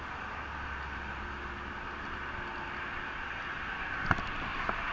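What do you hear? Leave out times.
Road traffic passing over a steady outdoor hiss.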